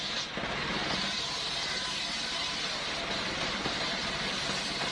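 Stationary engine running steadily, driving a homemade belt-driven circular saw while coconut-wood planks are fed through the blade.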